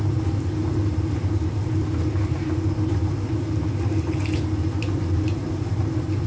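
Soup boiling in a pot on a lit gas stove burner: a steady low rumble and hum, with a few faint light clicks about four to five seconds in.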